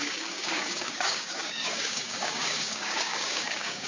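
Macaques scrambling over dry leaf litter, a dense rustling with short scuffs and brief animal calls.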